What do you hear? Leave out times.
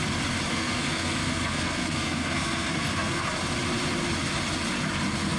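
Heavy machinery running steadily: a Kobelco tracked excavator's diesel engine working as it digs, amid the noise of a gravel-screening plant.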